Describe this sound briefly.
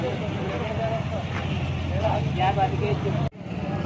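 Several men's voices talking and laughing over a steady low background hum of street noise.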